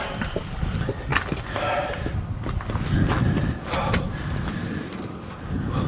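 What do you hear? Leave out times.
Wind buffeting the microphone as an uneven low rumble that swells and fades.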